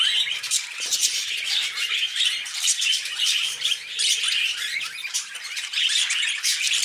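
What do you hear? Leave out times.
Budgerigars chattering without a break: a dense, high-pitched warble full of quick sharp chirps and clicks.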